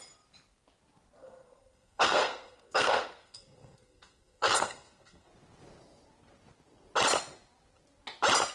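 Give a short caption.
G&G M1 Garand airsoft electric gun firing single shots.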